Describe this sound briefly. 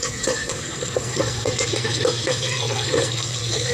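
Kitchen utensils and dishes clattering: irregular clinks and knocks of metal and crockery being handled during cooking preparation, a few louder than the rest, over a steady low hum.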